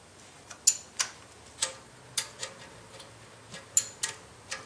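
Irregular sharp metallic clicks, about two a second, from a wrench working on the timing belt tensioner nut as it is loosened.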